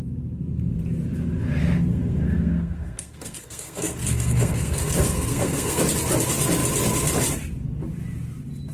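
Sewing machine stitching fabric, needle running in a rapid even rhythm. It slows briefly about three seconds in, runs again louder, and drops back quieter near the end.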